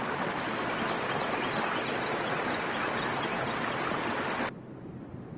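Shallow stream water running and splashing over a rocky riffle, a steady rushing noise. About three quarters of the way through it cuts off suddenly, leaving a much quieter low rumble.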